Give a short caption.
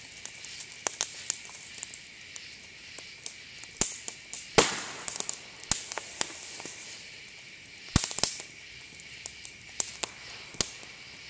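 Bamboo stalks burning in a campfire, bursting with sharp pops and crackles at irregular intervals.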